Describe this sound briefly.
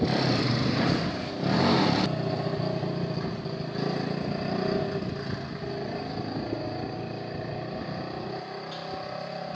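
Small dirt-style motorcycles revving as they are ridden on the back wheel, the engine pitch rising and falling with the throttle.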